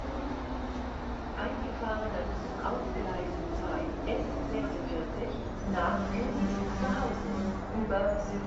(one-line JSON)
{"title": "Innsbrucker Platz, Berlin, Deutschland - Innsbrucker platz S-Bahn Station", "date": "2012-06-27 15:37:00", "description": "For my multi-channel work \"Ringspiel\", a sound piece about the Ringbahn in Berlin in 2012, I recorded all Ringbahn stations with a Soundfield Mic. What you hear is the station innsbruckerplatz in the afternoon in June 2012.", "latitude": "52.48", "longitude": "13.34", "altitude": "39", "timezone": "Europe/Berlin"}